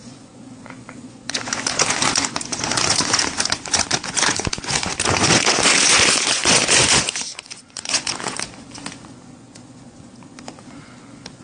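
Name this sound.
chip bag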